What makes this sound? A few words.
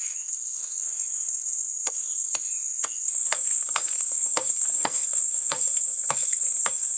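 digging tool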